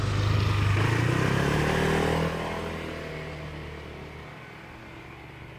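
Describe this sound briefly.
A motor vehicle drives past.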